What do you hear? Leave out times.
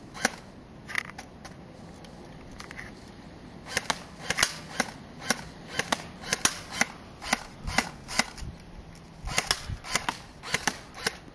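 Airsoft Thompson M1A1 submachine gun firing BBs: sharp, light snapping shots. A few spaced shots come first.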